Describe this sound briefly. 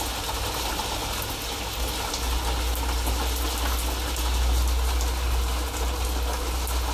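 Light rain falling steadily, a continuous hiss dotted with many small drop ticks over a low rumble.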